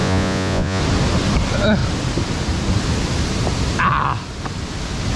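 Steady rushing of a nearby waterfall, with low rumble from the moving camera. A short voiced call near the end.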